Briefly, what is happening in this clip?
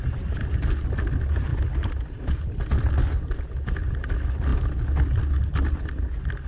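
Wind buffeting the microphone of a camera on a mountain bike riding down a dirt singletrack, with tyre noise over dirt and dry leaves and frequent sharp clicks and rattles as the bike goes over bumps.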